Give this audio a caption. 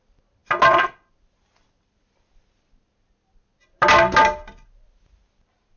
Me dropping a wooden batten on my driveway at various heights. I did it around 21:30 so there would be no traffic or bird noises etc. Nice clean sound.
If not, that's fine ๐Ÿ˜Š
The more the merrier. Thanks